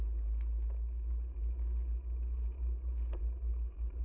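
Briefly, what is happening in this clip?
Steady low rumble of wind and road vibration on a GoPro riding on a moving bicycle.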